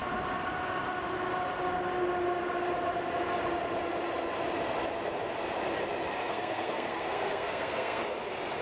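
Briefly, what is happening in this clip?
A freight train hauled by a class 131 twin-section electric locomotive passing.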